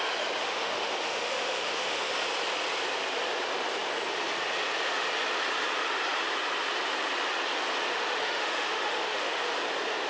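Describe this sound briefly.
Zagkks bogie gas tank wagons of a freight train rolling past close by: a loud, steady rush of wheels on rail, with a faint high ringing tone above it.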